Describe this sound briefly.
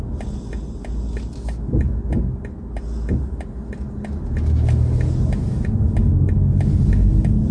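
BMW i4 M50 electric car driving.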